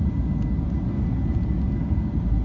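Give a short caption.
Boeing 737-800's CFM56 jet engines heard from inside the passenger cabin: a loud, steady low rumble with a thin high whine.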